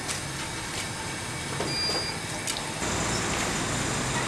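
Steady roadside traffic noise with a few sharp clicks and a brief high beep about two seconds in.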